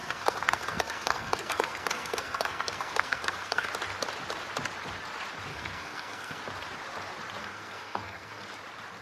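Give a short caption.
Audience applauding.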